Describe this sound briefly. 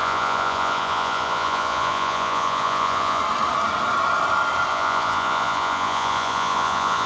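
HO-scale model coal train running on its track: the locomotives and a long string of hopper cars roll past with a steady rolling and rattling hiss.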